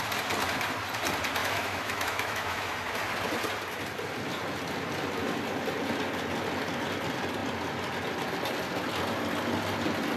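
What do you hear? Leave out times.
Model trains running on the layout's track: a steady whirr of small electric motors with a continuous fine clicking of wheels over rail joints.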